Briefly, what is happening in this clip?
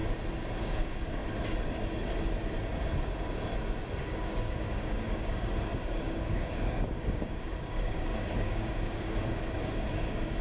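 Freight train cars rolling steadily past: a loud, continuous rumble of steel wheels on rail.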